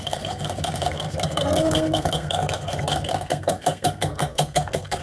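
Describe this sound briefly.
Wire whisk beating eggs in a glass bowl.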